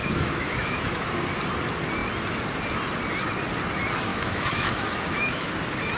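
Outdoor ambience: a steady background hiss and rumble with short, high bird chirps here and there. A brief sharp click comes about four and a half seconds in.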